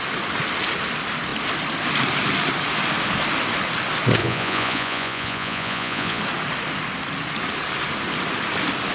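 Small sea waves washing steadily over a rocky shore. A brief murmur of a voice comes about halfway through.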